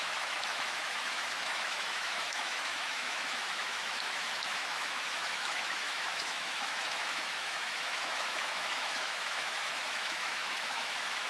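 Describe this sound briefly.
Steady rain: an even hiss with a few single drops ticking a little louder now and then.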